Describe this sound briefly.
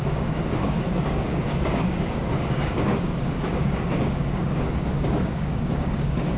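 Running noise of a JR West 221 series electric train at speed, heard from inside the carriage: a steady rumble and low motor hum, with wheels clicking over rail joints.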